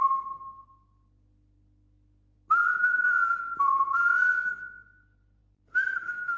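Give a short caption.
A person whistling a short tune in four phrases, with brief pauses between them.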